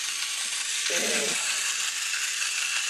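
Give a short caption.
Small battery-powered motor driving the 3D-printed plastic Nautilus spiral gears and linkage legs of a quadruped walking robot, running steadily with an even high whine.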